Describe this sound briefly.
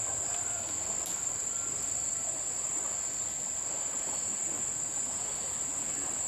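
Insects trilling steadily on one unbroken high pitch.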